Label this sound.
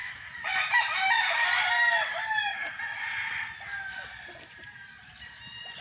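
rooster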